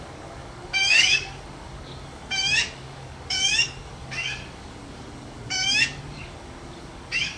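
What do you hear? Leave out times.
Magpie chick calling: short, repeated calls, often in quick runs of two to four.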